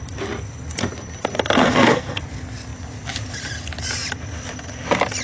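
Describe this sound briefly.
Electric RC rock crawler's motor and gearing running in a steady low hum as it crawls slowly over rocks, with its tyres and chassis clicking and scraping on stone and twigs.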